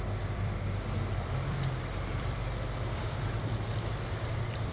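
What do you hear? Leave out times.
Toyota Hilux pickup's engine running at low revs as it crawls through deep mud.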